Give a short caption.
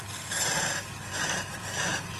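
Wood lathe running with a steady low motor hum while the spinning wooden spindle is worked by hand against the tool rest, a hissing scrape that swells and eases in repeated passes.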